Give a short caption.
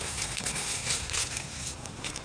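Young campfire of dry twigs and kindling crackling.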